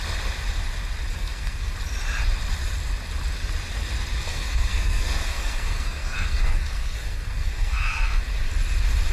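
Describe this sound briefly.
Surf washing and breaking over shoreline rocks, under a heavy low rumble of wind on the microphone.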